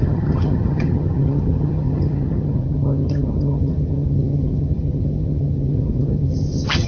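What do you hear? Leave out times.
Steady low outdoor rumble with a few faint, scattered clicks and ticks.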